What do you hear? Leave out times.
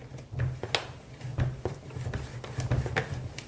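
Plastic Play-Doh rolling pin and tools clicking and knocking against a tabletop as they are handled.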